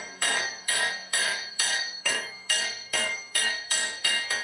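Hand hammer striking a red-hot nail on a 112-pound NC Cavalry anvil, flattening out the nail's head. The blows come in an even rhythm of about two and a half a second, and each one rings with the anvil's bright tone.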